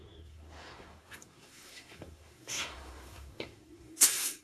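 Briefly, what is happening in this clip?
Compressed-air paint spray gun hissing as it sprays gold paint.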